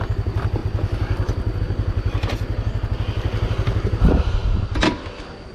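125 cc scooter's single-cylinder engine idling with a fast, even pulse, then shut off about four and a half seconds in. A couple of clunks come just before it stops.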